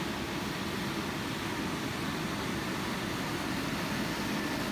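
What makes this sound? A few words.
car wash blower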